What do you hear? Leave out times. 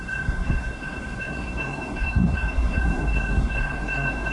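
Railroad grade-crossing warning bell ringing in rapid, steady repeats, the signal that the crossing has activated for an approaching train while the gates come down. Gusts of wind buffet the microphone with low rumbles a few times.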